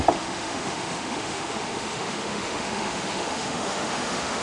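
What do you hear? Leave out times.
Waterfall rushing, a steady hiss of falling water whose tone shifts abruptly several times.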